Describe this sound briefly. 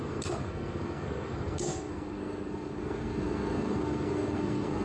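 Motor contactor clacking in and dropping out as a hand triggers the sensor, switching an electric motor on and off.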